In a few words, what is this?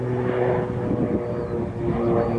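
turboprop aircraft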